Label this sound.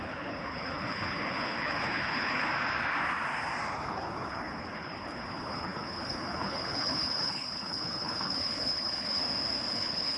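train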